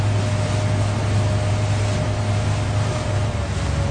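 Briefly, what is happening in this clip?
Small motor ferry's engine running steadily under way, with water rushing past the hull and wind.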